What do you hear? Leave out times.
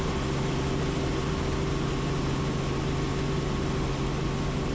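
Helicopter running in flight: a loud, steady drone of engine and rotor with a constant low hum and a fainter high whine, unchanging throughout.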